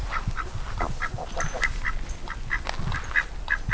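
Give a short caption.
Ducks quacking.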